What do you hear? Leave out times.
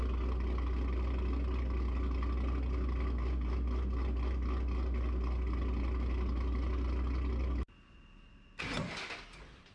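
Ford Mustang GT 4.6L three-valve V8 idling through long-tube headers, high-flow cats and muffler deletes, with stock camshafts.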